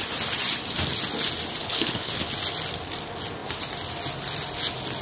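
Thin clear plastic bag crinkling and rustling as hands slide a boxed folding solar panel out of it, a dense crackle of many small crackles.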